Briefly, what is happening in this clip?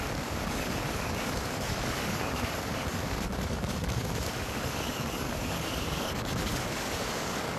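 International log truck driving on a paved road, running empty: a steady mix of engine, tyre and wind noise.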